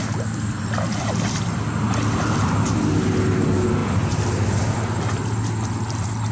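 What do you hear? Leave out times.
Muddy water sloshing and splashing as a woven bamboo basket is dipped and dragged through a shallow pond.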